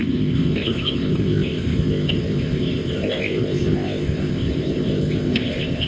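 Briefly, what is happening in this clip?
Steady low rumble of wind on the microphone.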